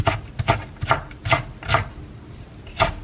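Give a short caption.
Chef's knife cutting a carrot on a wooden cutting board. It starts with slow single slices.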